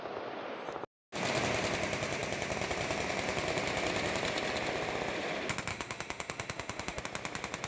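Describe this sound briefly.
Machine guns firing continuously in long, unbroken bursts, a dense wall of gunfire.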